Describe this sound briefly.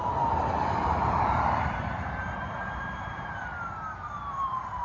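A siren wailing, its pitch sliding slowly down and up.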